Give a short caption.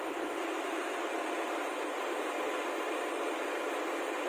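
Steady, even machinery noise of a ship's engine room, with the main engine stopped for maintenance.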